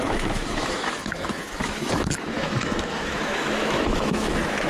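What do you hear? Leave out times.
Mountain bike rolling down a rocky trail: tyres crunching over stones and gravel, with irregular knocks and rattles from the bike over bumps.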